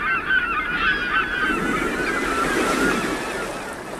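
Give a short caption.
A flock of birds calling in quick, overlapping bursts over a wash of surf.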